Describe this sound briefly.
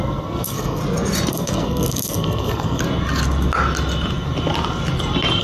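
Teeth biting and cracking a piece of broken terracotta clay diya: a string of sharp clicks and crunches.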